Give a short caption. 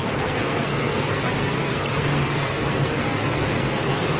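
Steady air-conditioning hiss with a low, even hum, from the KL Monorail car's ventilation while the train stands at a platform with its doors open.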